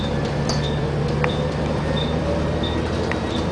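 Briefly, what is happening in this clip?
Bus engine running as the bus drives along, heard from inside on the upper deck.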